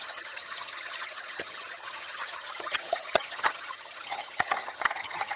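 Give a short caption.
Small creek running and trickling over rocks.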